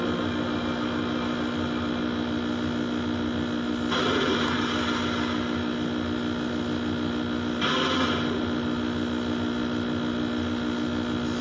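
Steady electrical mains hum from an old CRT television, with two brief louder sounds about three and a half and seven and a half seconds in.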